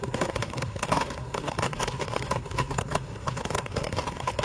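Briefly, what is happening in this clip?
Steady ride noise from a bike-mounted camera travelling along a gravel track, a dense unbroken rattle over a constant low rumble.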